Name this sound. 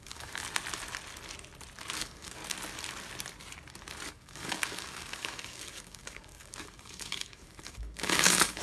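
slime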